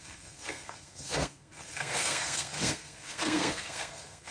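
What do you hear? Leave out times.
Clothes rustling and brushing against cardboard as they are pushed into a cardboard box, with a few sharper scrapes and knocks.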